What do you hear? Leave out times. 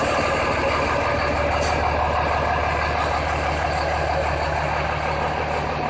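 Dynamax motorhome's engine running steadily as the coach rolls slowly past, a low, even hum.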